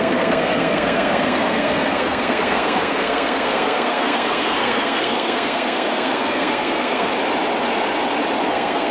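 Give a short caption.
Long freight train of loaded open coal wagons, hauled by a pair of EU07 electric locomotives, rolling through at steady speed: a continuous rumble and clatter of wheels on the rails.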